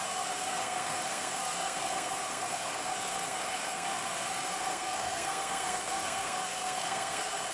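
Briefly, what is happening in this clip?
Heidelberg GTO 52 two-colour offset printing press running: a steady mechanical whir with a constant whine over it.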